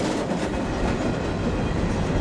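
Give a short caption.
Alco RS11 diesel locomotive approaching and passing at close range. Over a steadily ringing bell.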